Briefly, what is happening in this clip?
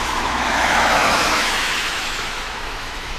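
A car passing on the road.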